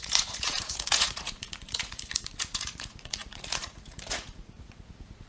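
Foil wrapper of a Yu-Gi-Oh! booster pack crinkling and crackling as it is torn open and the cards are pulled out. There is a run of sharp crackles for about four and a half seconds, then it goes quiet.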